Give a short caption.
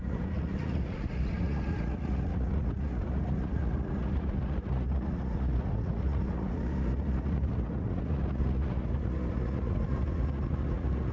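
Go-kart engine running hard, heard from on board the kart, its pitch rising and falling as it accelerates out of corners and lifts into them, over a steady rush of noise.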